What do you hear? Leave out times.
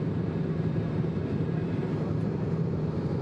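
Steady cabin noise of an Airbus A320 airliner climbing after takeoff: its jet engines and rushing air heard from a window seat as a loud, unbroken drone with a constant low hum.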